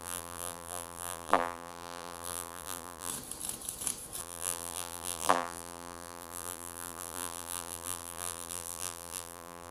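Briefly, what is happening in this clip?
Chef's knife cutting kernels off a roasted ear of corn on a plastic cutting board: faint rasping, scraping strokes. A few sharper knocks come through.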